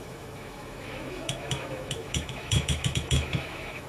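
Glass and a small metal mesh strainer clinking together on a glass mug as the liquid is strained. It is a quick, irregular run of about a dozen light clinks with a few dull knocks, starting about one and a half seconds in.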